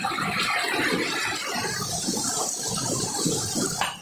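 Hammer knocking and scraping against a boulder in quick repeated strokes, a dense rattling clatter, with a couple of sharper knocks near the end.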